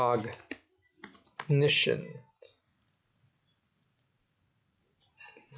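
Computer keyboard keys clicking in short quick runs as a word is typed, between brief bits of a man's speech near the start and about one and a half seconds in.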